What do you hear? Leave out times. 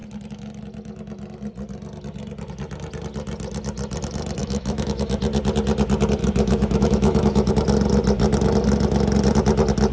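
Inline-four engine of a Suzuki Hayabusa-based Pro Stock drag motorcycle running.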